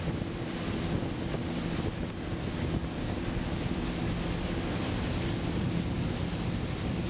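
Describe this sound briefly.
Wakeboard towboat under way: its engine drones steadily under the rush of the churning wake, with wind buffeting the microphone.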